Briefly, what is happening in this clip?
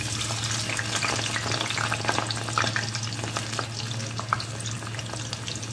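Hot oil sizzling and crackling in a kadhai as boiled, peeled potatoes are dropped in a few at a time to shallow-fry, with many small pops throughout.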